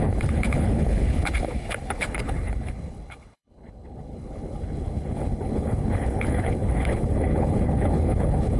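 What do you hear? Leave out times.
Strong wind rushing and buffeting over a GoPro mounted on a kitesurfing kite in flight, with frequent sharp crackles.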